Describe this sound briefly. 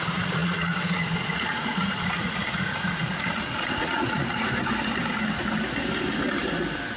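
OO gauge model tank locomotive and coaches running on the layout's track: a faint, steady low motor hum with light clicks from the wheels.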